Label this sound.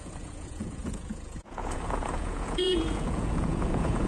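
car horn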